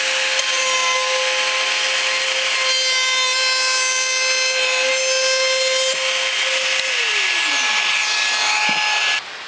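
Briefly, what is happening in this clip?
DeWalt plunge router running at full speed, routing a slot in wood along a jig: a steady high motor whine over cutting noise.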